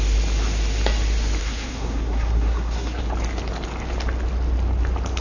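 Thick curry simmering and bubbling in a stainless steel kadai as it is stirred with a wooden spatula, with scattered soft pops and small ticks over a steady low hum.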